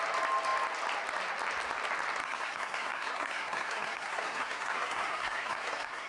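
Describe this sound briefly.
Audience applauding steadily.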